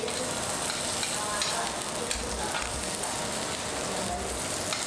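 Pork slices sizzling steadily on a perforated stainless grill plate over charcoal, with a few light clicks of metal tongs against the plate as the meat is turned.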